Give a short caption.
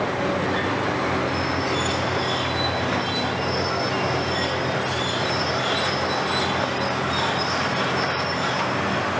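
Diesel engines of demolition excavators and passing lorries running steadily, with high metallic squealing on and off.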